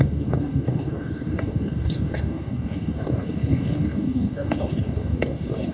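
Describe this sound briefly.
Indistinct voices of people talking quietly, over a steady low rumble with scattered light clicks.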